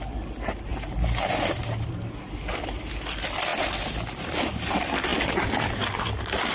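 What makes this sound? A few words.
plastic bag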